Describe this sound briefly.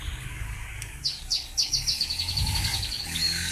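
Birds chirping.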